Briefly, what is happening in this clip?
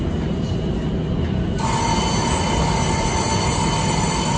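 Subway door-closing warning buzzer.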